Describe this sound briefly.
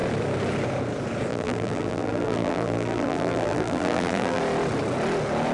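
Off-road dirt bike engine running hard on a trail ride, its pitch rising and falling again and again as the throttle is opened and rolled off. Recorded very loud and close.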